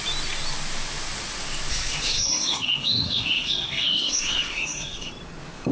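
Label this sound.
bird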